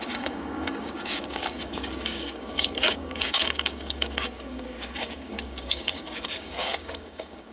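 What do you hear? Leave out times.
Scattered clicks, taps and light scrapes of small objects and the phone being handled on a cluttered desk.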